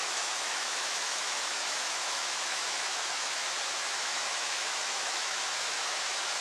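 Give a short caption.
Steady rushing of water, an even hiss that never breaks or changes.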